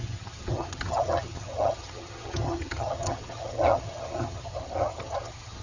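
Wooden spoon stirring chopped onions frying in oil in a pan, with a scraping stroke about every half second over a light sizzle.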